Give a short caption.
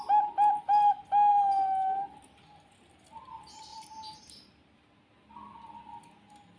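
Zebra dove (Bangkok-strain perkutut) singing.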